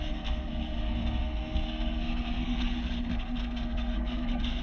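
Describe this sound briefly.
Outboard motor of a small aluminum fishing boat running steadily under way, a constant engine drone, with wind buffeting the microphone.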